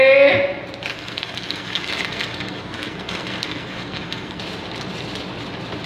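A man's loud, drawn-out vocal exclamation for about a second at the start, then a steady crackling patter of small clicks.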